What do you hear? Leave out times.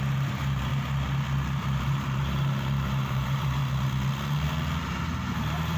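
Tractor diesel engine running hard, pulling a fully loaded sugarcane trailer through soft field soil.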